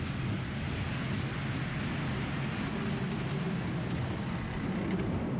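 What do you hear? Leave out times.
E&F Miler kiddie coaster train rolling along its steel track, a steady loud rumble and rattle of wheels on rail.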